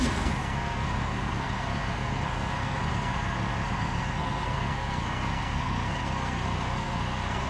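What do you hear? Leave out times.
Frontier OS27 portable bandsaw sawmill's petrol engine running steadily.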